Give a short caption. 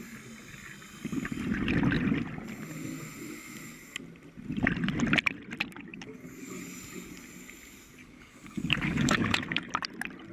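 Scuba diver breathing through a regulator underwater.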